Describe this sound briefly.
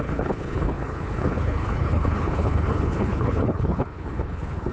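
Bajaj Pulsar NS200's single-cylinder engine running through a custom exhaust while riding, with a bassy note.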